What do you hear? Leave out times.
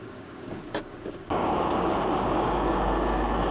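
Dashcam audio from inside a moving car.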